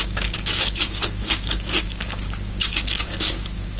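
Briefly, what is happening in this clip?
Close-miked eating of chow mein noodles.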